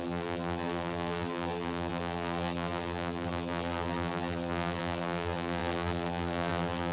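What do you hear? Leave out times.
Ocean surf breaking and washing over a rocky shoreline: a loud, steady rush of water with no pauses.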